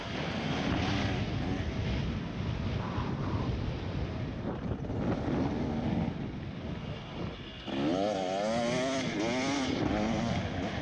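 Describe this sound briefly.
Dirt bike engine revving up and down as the bike is ridden hard, with wind rushing over the helmet camera.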